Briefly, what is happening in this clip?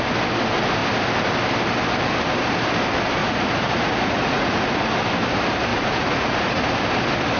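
Steady, even hiss with no speech: the background noise of a quiet room as picked up by the recording.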